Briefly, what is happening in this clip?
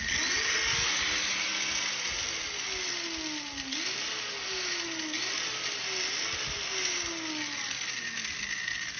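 Northern Industrial angle grinder with a cutoff wheel cutting steel. The motor's pitch repeatedly sags and recovers as the wheel bites.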